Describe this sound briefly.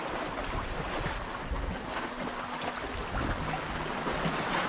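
Sea water washing and lapping in clear shallows.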